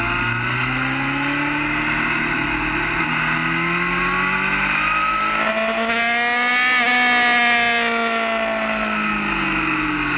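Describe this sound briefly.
Yamaha FZ6 motorcycle's 600 cc inline-four engine heard from on board, running steadily at low revs.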